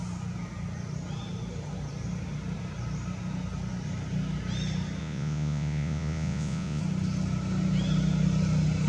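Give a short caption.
A motor vehicle's engine running steadily.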